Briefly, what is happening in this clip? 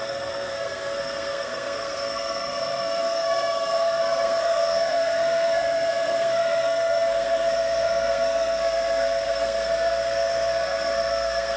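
Three-phase brushless motor driven by a high-voltage BLDC controller, spinning a Ford F-150 truck alternator under charging load.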